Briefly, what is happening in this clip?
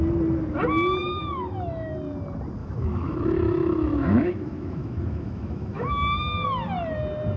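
Whale calls.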